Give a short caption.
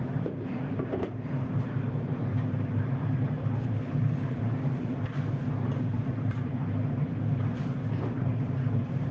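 Steady low drone of commercial kitchen machinery, with a few light knocks and clinks scattered through.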